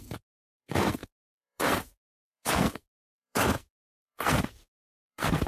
Footsteps Walk (x12)- Moutain Boots - Snow.
Gear : Tascam DR-05